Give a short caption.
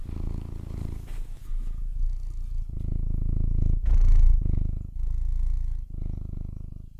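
Domestic cat purring close up.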